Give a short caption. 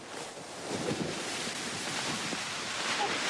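Dry fallen leaves rustling and crunching under a person rolling and tumbling down a leaf-covered slope.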